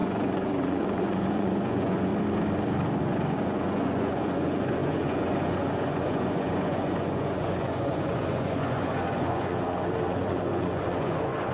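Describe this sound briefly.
Airbus Helicopters H225M Caracal, a twin-turbine military helicopter, flying low and close.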